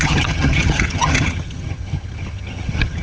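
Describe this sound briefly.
Sailboat under way in a fresh breeze: wind buffeting the microphone and water rushing and splashing along the hull.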